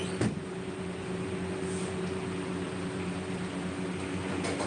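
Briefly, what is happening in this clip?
Steady machine hum of kitchen equipment.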